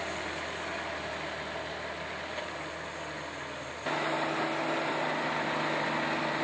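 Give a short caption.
Boxer mini skid steer's diesel engine running.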